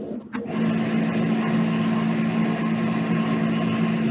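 Steady machine-like hum with hiss, a low drone of a few even tones. It dips briefly about half a second in, then holds steady.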